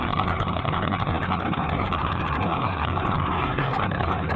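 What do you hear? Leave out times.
Kymco Quannon 125 cc motorcycle engine running while under way, its note stepping up and down a few times with the throttle, under a steady rush of wind and road noise.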